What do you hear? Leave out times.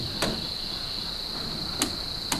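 Polycarbonate roof panel being worked into the gazebo's metal track.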